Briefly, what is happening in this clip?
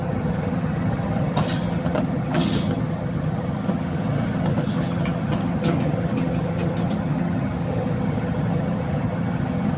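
Hitachi crawler excavator's diesel engine running steadily under working load.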